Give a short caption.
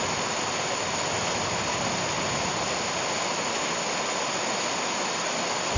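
Heavy rain pouring steadily onto leaves and ground, a dense even hiss.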